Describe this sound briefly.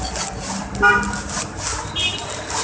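Street background noise with four short car-horn toots spread through it, over traffic and murmuring voices.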